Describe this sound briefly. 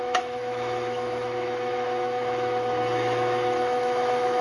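Delta jointer running with a steady whine while the edge of a maple and purpleheart board is fed across its cutterhead, shaving the edge flat.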